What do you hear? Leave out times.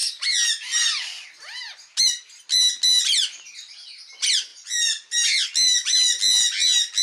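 A flock of jenday conures (Aratinga jandaya) calling together: many shrill, high calls overlapping almost without pause, with a few short lulls.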